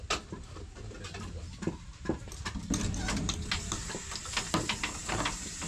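Hand tools working bamboo roof poles: a few scattered knocks, then from about halfway a busier run of sharp clicks and scraping with a high hiss.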